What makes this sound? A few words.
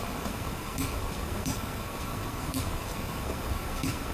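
computer clicks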